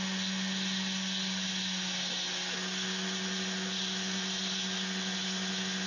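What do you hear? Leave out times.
CNC router spindle running steadily while its small end mill cuts a contour into a foam board, stepping down 0.5 mm per pass.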